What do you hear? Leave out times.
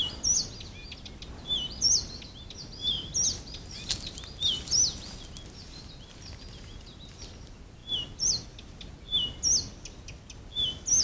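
Small songbirds singing and calling: many short, repeated chirps and quick sweeping high notes, sometimes overlapping, over a faint outdoor background.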